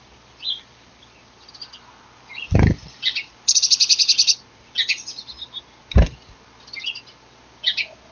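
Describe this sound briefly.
Black-capped chickadees calling: many short high chirps.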